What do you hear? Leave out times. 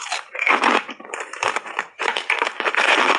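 Thin ice chips coated in milk and matcha powder being bitten and chewed.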